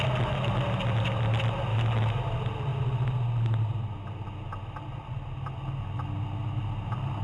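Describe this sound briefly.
Sports car's engine heard from inside the cabin, pulling hard at high speed.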